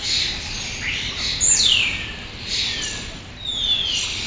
Soundscapes > Urban
Recorded with an Oppo A9 mobile phone between 7:20 and 7:30 a.m. in Piazza Margherita in Castelbuono (PA) on 21 March 2025. The chirping of swallows can be heard. The cries of blackbirds, pigeons and other birds. A few cars pass through the square. The chatter of passers-by can be heard in the distance. In the centre of the square is a fountain, its gushing can be heard.